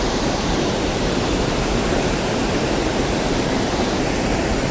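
Loud rushing water of a river pouring over falls: a steady, even rush with no letup.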